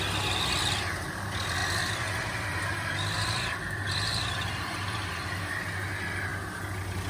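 Diesel engines of Kubota rice combine harvesters running steadily, a constant low drone as the machines work and travel across the field.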